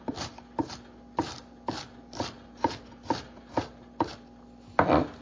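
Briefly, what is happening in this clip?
Kitchen knife chopping celery on a wooden cutting board.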